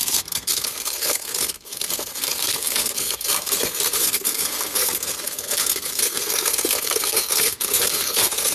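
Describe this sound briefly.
Thin clear plastic packaging bag crinkling and crackling as hands open it and slide the booklet and cards out.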